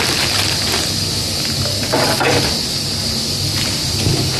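Steady hiss of a pressure cooker venting steam. About halfway through comes a short handling noise as the plastic mailer package is moved.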